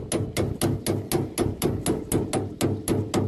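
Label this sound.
hammer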